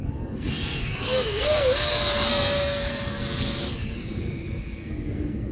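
Electric motor of a 3D-printed Mirage 2000 RC jet whining in flight: the pitch wobbles up and down a few times, then holds steady and fades out about four seconds in. A low steady rumble of wind noise runs underneath.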